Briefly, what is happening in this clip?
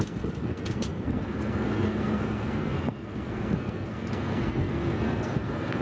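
Open-sided tour shuttle tram driving along.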